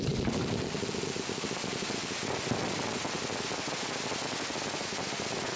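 Aerial fireworks with crackling stars: a dense, continuous crackle of many tiny pops that starts suddenly and holds steady.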